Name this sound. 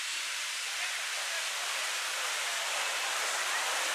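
rushing water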